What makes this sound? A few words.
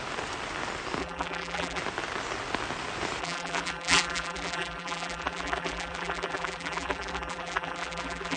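rain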